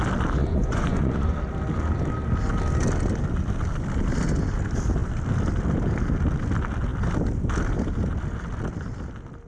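Commencal Supreme FR downhill mountain bike descending a rough dirt trail, heard from a GoPro on the rider. Wind rushes on the microphone over the tyres on dirt and the rattle of the bike, with a few brief knocks. It fades out in the last second.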